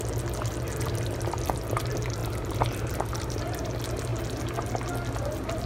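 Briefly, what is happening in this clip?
Pot of rabbit stew boiling.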